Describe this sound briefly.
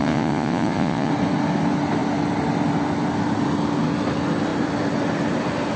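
Diesel engine of a well workover rig running with a steady tone over its noise.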